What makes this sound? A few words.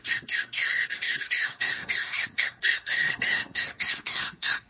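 guineafowl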